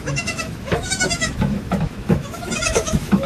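Nigerian Dwarf goat kids bleating, several short high-pitched cries, with a few sharp knocks of small hooves on a wooden box.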